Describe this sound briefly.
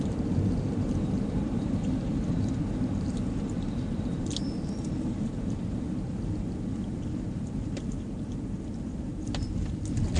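Road noise heard inside a moving car: a steady low rumble of tyres and engine.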